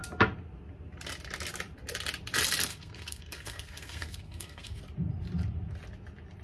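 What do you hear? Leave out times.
Small kitchen handling sounds: sharp clinks of crockery set down on the counter, a burst of rustling, and a few knocks.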